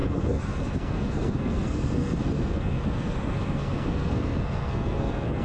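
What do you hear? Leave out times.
Steady wind rushing over a bike-mounted action camera's microphone while riding, with road traffic running underneath.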